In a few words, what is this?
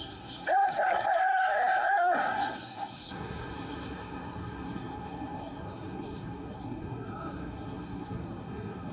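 rooster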